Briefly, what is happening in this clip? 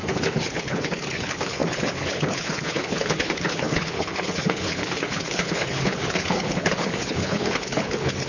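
Heavy industrial crusher or shredder running under load, its engine droning steadily beneath dense, continuous crunching and cracking of material being broken up.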